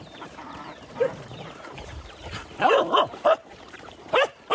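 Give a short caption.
Many dogs feeding together, with steady small chewing and shuffling sounds and chickens clucking among them.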